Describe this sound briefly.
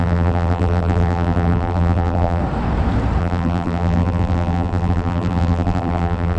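Wind buffeting the microphone in a steady low rumble, with small waves lapping against rocks.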